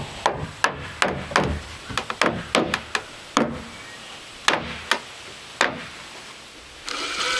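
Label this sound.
cordless drill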